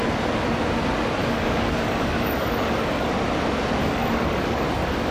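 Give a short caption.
Steady rumble of jet aircraft engines running at an airport, with a faint low hum and no rise or fall in level.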